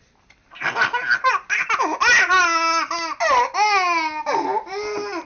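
An 11-month-old baby laughing hard at being tickled: after about a second of quiet, a run of loud, high-pitched squealing laughs that carries on to the end.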